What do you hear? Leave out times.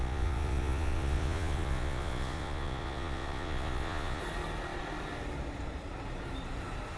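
Honda Fan 160 motorcycle's single-cylinder engine running under way.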